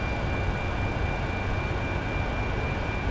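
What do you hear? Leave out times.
Steady flight-deck noise inside a Boeing 747 Shuttle Carrier Aircraft with its four turbofan engines running.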